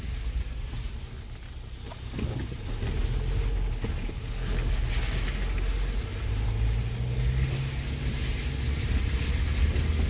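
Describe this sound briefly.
Low, steady rumble of a car's engine and tyres on a rough, wet dirt road, heard from inside the cabin.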